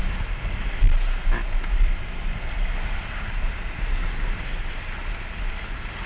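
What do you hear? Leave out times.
Fast-flowing Ganges river water rushing past, with wind buffeting the action camera's microphone in an uneven low rumble.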